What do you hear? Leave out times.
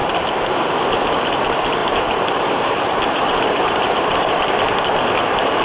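Märklin model trains running on the layout track: a steady, even whirr and rattle of small motors and wheels on the rails.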